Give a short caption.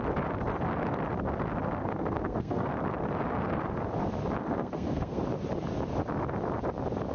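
Wind blowing hard across the microphone: a loud, steady, gusting rumble.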